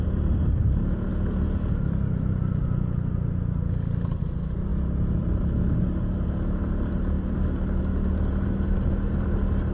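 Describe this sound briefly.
Motorcycle engine running steadily while riding along, with a steady rushing noise over it.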